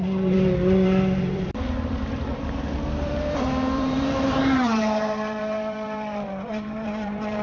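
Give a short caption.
World Rally Car turbocharged four-cylinder engines revving hard on a tarmac stage. The pitch climbs and drops sharply again and again as the cars change gear.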